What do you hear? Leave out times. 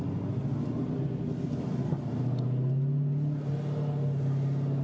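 Car engine running steadily under way, a low even drone.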